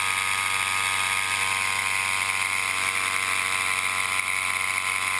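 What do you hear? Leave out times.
Paramotor engine and propeller running steadily in flight: a loud, unchanging engine drone with a strong buzz.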